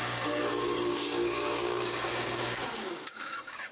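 Norwalk 290 juicer's electric motor running with a steady hum for nearly three seconds after being switched on, then switching off and winding down.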